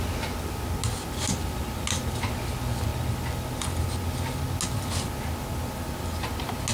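A thin metal stirring utensil clicking against thin plastic cups as cherry tomatoes in water are stirred: a handful of sharp, irregular taps over a faint steady hum.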